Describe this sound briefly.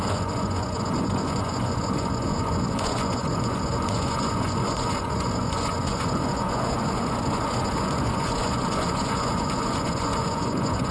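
Wind and road-vibration rumble picked up by a handlebar-mounted GoPro Hero 2 as a bicycle rolls along asphalt: a steady, dense low rumble with a few light knocks from bumps.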